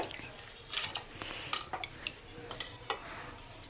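Metal spatula stirring a watery meat curry in a metal cooking pot, with scattered clinks and scrapes of the spatula against the pot.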